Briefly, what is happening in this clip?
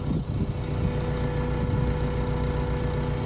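John Deere 655C crawler loader's diesel engine idling steadily.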